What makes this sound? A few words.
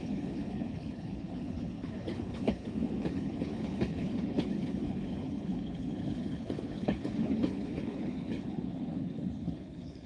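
train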